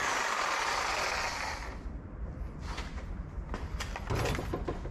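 Reciprocating saw winding down after the trigger is let go, its whine dropping in pitch and fading over about two seconds. Then scattered clicks and clanks as the saw and metal are handled, with a single louder knock about four seconds in.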